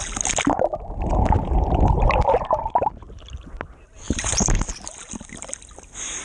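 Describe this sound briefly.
Water sloshing and splashing close around a camera strapped to a swimming dog's back, with a dense patter of small splashes as he paddles.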